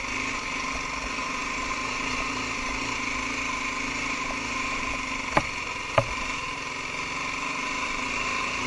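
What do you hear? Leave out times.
BMW G 310 GS's single-cylinder engine running steadily under way, with scattered knocks and clicks as the bike rides over a rough lane.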